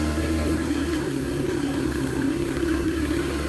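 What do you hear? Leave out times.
Dirt bike engine running continuously under way, mostly at a steady speed, with the revs dropping and picking back up a few times as the throttle is eased and opened.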